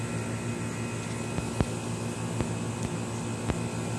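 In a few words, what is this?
machine hum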